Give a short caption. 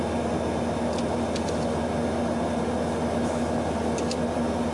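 Scattered light clicks and taps of a screwdriver and a compressor contactor being worked in an air-conditioning condenser's control box, over a steady machine hum.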